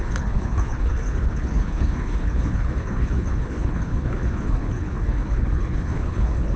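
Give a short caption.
Outdoor ambience.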